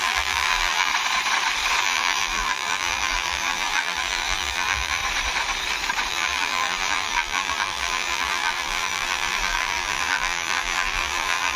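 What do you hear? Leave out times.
Plastic wheels of a toy double-decker bus rolling along rough concrete as it is pushed by hand: a steady gritty rolling hiss, with low wind rumble on the microphone.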